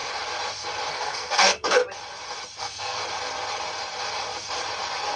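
Spirit box radio scanner sweeping through stations: a steady hiss of radio static, broken by one loud short burst of radio sound about one and a half seconds in.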